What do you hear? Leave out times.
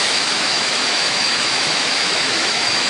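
Steady rushing noise of running water.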